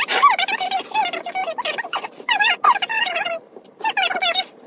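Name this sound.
scissors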